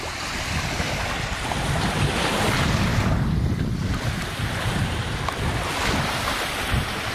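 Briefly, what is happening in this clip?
Small Baltic Sea waves washing onto a sandy beach.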